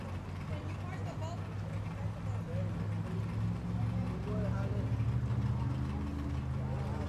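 Outboard motor idling with a steady low hum that swells a little about halfway through, with distant voices over it.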